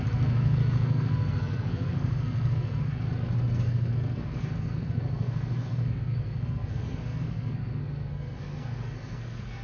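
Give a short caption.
Class 68 diesel locomotive's V16 engine running with a deep, steady drone as it hauls coaches past.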